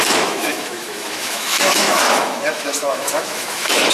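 Punches landing on focus mitts: a few sharp smacks, near the start, about two seconds in and near the end, in a large room.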